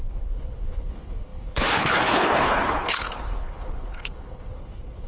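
A single shotgun blast from a Coast to Coast Master-Mag CC660, a house-brand Mossberg 500 pump gun, firing a slug. It comes nearly two seconds in and its echo dies away over about a second. A shorter, sharp clack follows just after.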